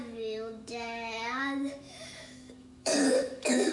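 A child's voice making long, sliding wordless sounds for about two seconds, followed near the end by two loud coughs about half a second apart.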